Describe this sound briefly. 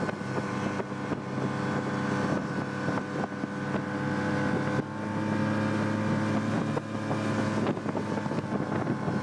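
Ski-Doo snowmobile engine running steadily at speed.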